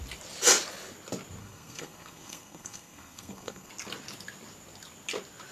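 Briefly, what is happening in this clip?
Eating sounds of rice and egg curry eaten by hand: chewing, with many small scattered clicks of fingers and food against steel plates.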